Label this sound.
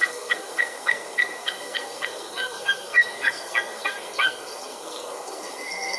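eagle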